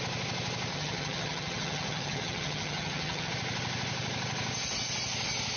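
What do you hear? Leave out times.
Band sawmill machinery running steadily with a low engine-like hum.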